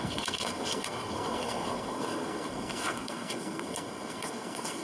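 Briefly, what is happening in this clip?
Scattered sharp plastic clicks and taps as a Mazda A-pillar trim clip is handled and worked in the plastic trim panel.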